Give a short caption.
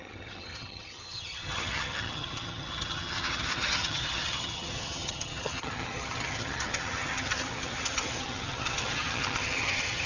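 Model tram running along a diorama track.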